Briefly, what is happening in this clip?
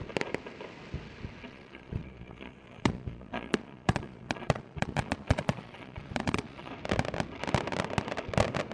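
A star mine, a Japanese rapid-fire barrage of aerial firework shells, bursting in dense, overlapping bangs with continuous crackle.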